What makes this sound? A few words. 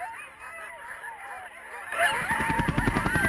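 sled dogs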